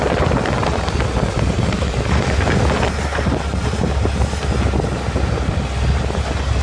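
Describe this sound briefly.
Long-tail boat engine running steadily under way, a loud, even low drone, with wind gusting on the microphone now and then.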